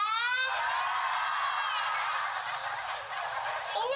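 A young girl's high voice through a microphone, sliding upward and then held as a long, raspy shriek.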